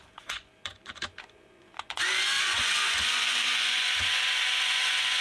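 Light metal clicks and taps of tools on screws, then about two seconds in a small cordless electric screwdriver spins up and runs steadily, backing out a thread-locked screw from the amplifier chassis.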